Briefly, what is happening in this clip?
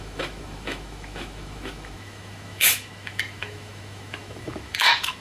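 Aluminium Red Bull drink can being opened.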